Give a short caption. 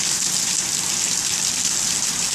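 Steady thunderstorm rain, an even hiss of rainfall thick with many sharp drop ticks.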